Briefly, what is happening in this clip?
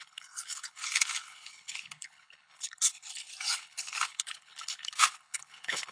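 A person chewing crunchy potato chips: irregular bouts of crunching with short pauses between mouthfuls.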